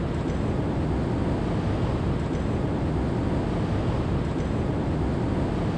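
Rushing whitewater of a Snake River rapid heard from a raft, a loud, even rush with a deep rumble of water and wind buffeting the camera microphone. It starts and stops abruptly.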